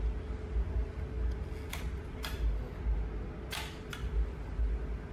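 Yashica 635 twin-lens reflex camera's leaf shutter clicking: two pairs of sharp mechanical clicks, each pair about half a second apart, the second pair louder.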